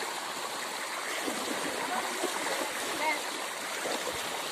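Muddy floodwater rushing and churning across a path: a steady, even rush of water.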